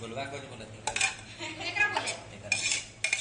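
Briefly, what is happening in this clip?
A metal utensil scraping and clinking against a large stainless-steel bowl as cooked chicken biryani is stirred and turned over, in irregular strokes.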